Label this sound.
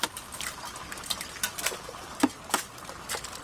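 egg cracking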